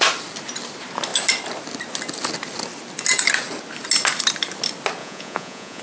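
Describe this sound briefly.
Handheld ratcheting PVC pipe cutter clicking and crunching through half-inch PVC drain pipe, a series of sharp, irregular clicks and snaps.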